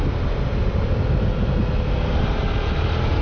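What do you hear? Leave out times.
Suzuki V-Strom 650 XT's V-twin engine running while riding, its pitch rising and falling a few times, under a heavy low wind rumble on the microphone.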